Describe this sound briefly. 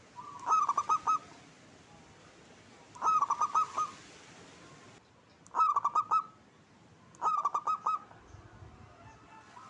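Zebra dove (perkutut) singing.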